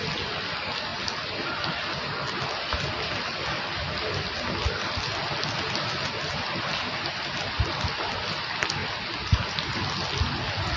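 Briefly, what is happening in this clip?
Heavy rain falling steadily on a wet concrete courtyard and its puddles, an even patter with scattered louder drop ticks.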